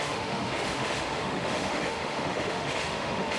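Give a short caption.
Long freight train of container wagons running past on slab track, its wheels clacking over the rail joints in a quick, irregular run of clicks.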